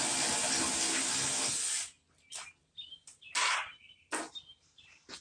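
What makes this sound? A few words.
cordless drill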